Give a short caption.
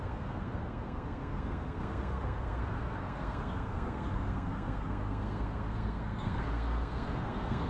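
Steady road and traffic noise from a car driving through city streets, tyre and engine noise with other vehicles around.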